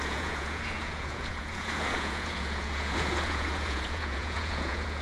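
Small waves washing onto a sandy beach, a steady rushing with wind on the microphone and a steady low hum underneath.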